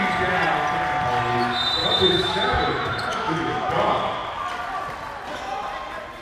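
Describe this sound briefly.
Basketball game sound in an indoor arena.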